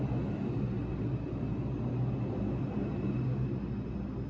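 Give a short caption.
R142 subway train pulling into a station.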